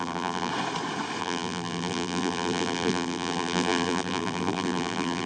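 Jeep Wrangler's engine running under load as it ploughs through deep muddy water, with water and mud splashing and churning around the wheels.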